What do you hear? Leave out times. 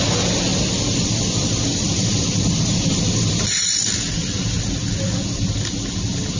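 Steady hiss and hum of a running handheld laser welding setup.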